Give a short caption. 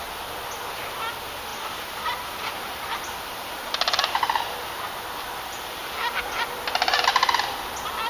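Geese and other waterfowl calling from a pond in scattered bursts of honking.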